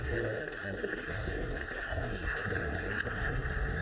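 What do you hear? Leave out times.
Underwater ambient noise picked up by a camera held below the surface: a steady rushing and low rumbling of moving water.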